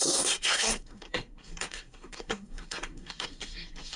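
Close-miked eating sounds: a loud slurping bite as a sauce-covered piece of braised seafood goes into the mouth in the first second, then a run of quick wet chewing clicks.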